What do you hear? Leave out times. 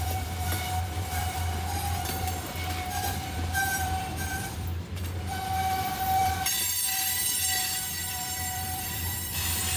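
Freight train rolling by with a steady low rumble.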